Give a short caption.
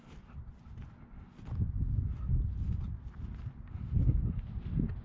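Footsteps of a person walking across mown grass and onto asphalt, a string of short steps over a low rumble.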